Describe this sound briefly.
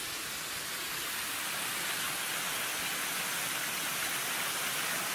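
A small stream cascading over rocks.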